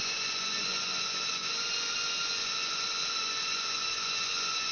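BetaFPV Aquila16 FPV quadcopter's motors and propellers, a steady high-pitched whine.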